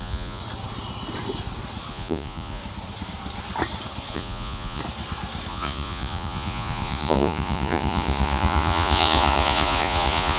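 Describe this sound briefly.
Single-cylinder diesel engine of a two-wheel power tiller running with a fast, even chugging.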